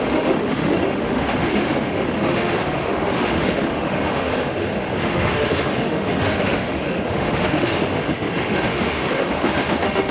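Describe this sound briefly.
Freight cars of a mixed train rolling past: a steady rumble of steel wheels on rail, with repeated clacking as the wheel sets pass.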